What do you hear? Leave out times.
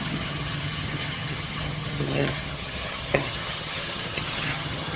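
Ginger-garlic paste and curry leaves sizzling in hot oil in a clay pot while being sautéed until they colour, stirred with a perforated metal ladle. A few sharp clicks of the ladle against the pot.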